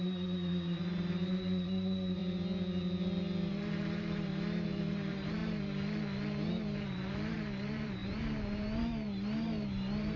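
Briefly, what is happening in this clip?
Quadcopter's four 2812 980KV brushless motors and 1045 propellers whining steadily as heard from the camera on its frame, hovering under GPS position hold.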